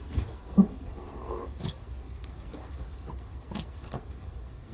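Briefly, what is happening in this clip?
A baby macaque mouthing and pawing at a rubber balloon.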